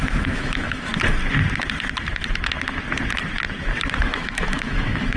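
Suzuki outboard motor running under the boat while sea water rushes and sprays at the stern, with many irregular sharp ticks over a steady low rumble.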